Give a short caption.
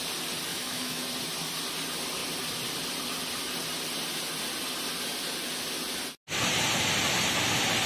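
Oil mill machinery running while crushing dried coconut (copra) into oil: a loud, steady mechanical noise with a faint low hum.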